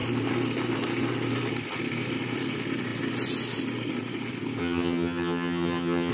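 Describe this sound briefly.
Tron fan's electric motor running with a steady hum, its worn, seizing bearing just sprayed with lubricant to free it.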